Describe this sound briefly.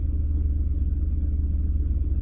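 A vehicle's engine running with a steady low rumble, heard from inside the cabin, with a few faint clicks.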